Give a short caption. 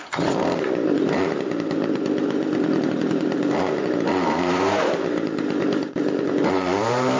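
STIHL FS55R string trimmer's small two-stroke engine, pull-started with the spark arrester screen removed from its muffler.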